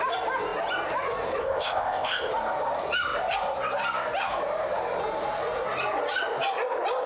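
Dogs in a shelter kennel barking and yipping continuously, the calls overlapping one another.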